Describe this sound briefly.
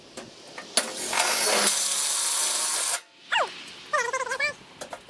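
Short, high-pitched animal cries repeated in quick bunches, between bursts of steady hissing noise.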